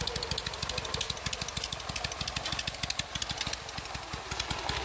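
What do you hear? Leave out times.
Harley-Davidson Sportster's air-cooled 45-degree V-twin running.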